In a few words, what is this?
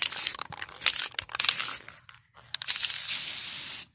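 spray can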